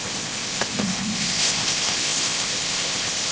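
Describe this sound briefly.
Scattered light clicks and taps of a wooden pestle and a bamboo stick working in a coconut-shell bowl.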